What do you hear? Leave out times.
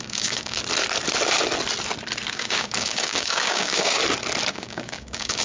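Panini Select trading-card pack wrappers crinkling and tearing in near-continuous handling as packs are opened, with a few short pauses.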